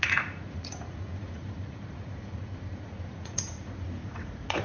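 A few scattered light clicks and taps from a spice container being handled as ground pepper is sprinkled over minced chicken, with a quick cluster of clicks near the end, over a low steady hum.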